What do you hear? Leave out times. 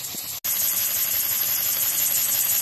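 Small two-cylinder model air engine with clear cylinders running on compressed air: a steady hiss of escaping air with a fast, even pulse.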